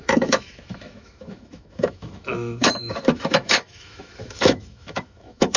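Metal battery hold-down bracket clinking and knocking against the battery and the boot floor as it is fitted over the new battery: a run of short, sharp clinks in several clusters.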